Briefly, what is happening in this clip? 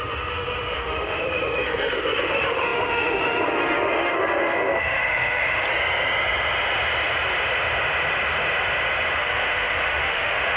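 45 mm gauge garden model train running past close by.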